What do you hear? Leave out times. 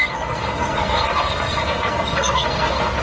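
Shantui DH17C2 crawler bulldozer working: its diesel engine runs steadily under load and its steel tracks clatter as it pushes sand.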